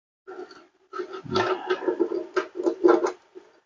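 Steel roller chain handled over a sprocket and frame, its links clicking and rattling in a run of irregular light clicks that starts about a second in.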